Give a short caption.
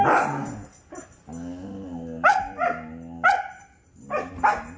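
Two Siberian huskies play-fighting and vocalizing: drawn-out grumbling growls broken by sharp yips and barks.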